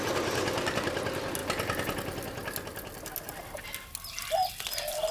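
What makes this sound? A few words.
goose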